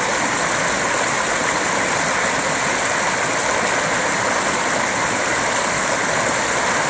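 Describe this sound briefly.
Water pouring over a small spillway and splashing onto rocks below: a steady, unbroken rush of running water.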